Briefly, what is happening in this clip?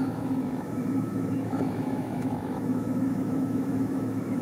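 Steady low hum over faint background hiss, with a few faint ticks now and then.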